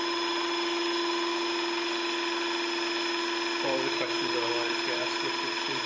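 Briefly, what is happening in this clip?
Power unit of a Fameca SPCCS140WI cable spiking and cutting tool, a motor-driven hydraulic pump, running with a steady, even whine.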